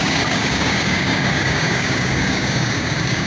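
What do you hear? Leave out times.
Street traffic on a rain-wet road.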